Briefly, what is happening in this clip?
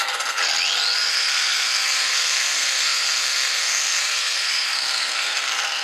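A small 63 cc two-stroke generator running steadily.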